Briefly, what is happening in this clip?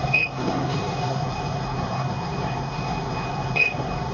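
Steady hum of a laser engraving machine's fans and pumps running.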